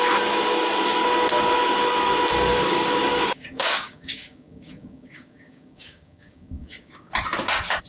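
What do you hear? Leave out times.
Electric arc welding on steel square tube.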